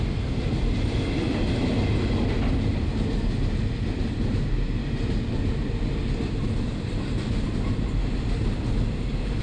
Fuzhou Station, Banqiao Dist. - In the station platform
Train travel through
Binaural recordings
Sony PCM D50 + Soundman OKM II